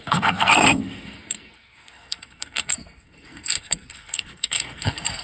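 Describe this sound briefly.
Metal screws and washers clinking and jingling as they are handled, heard as a run of light, sharp metallic ticks.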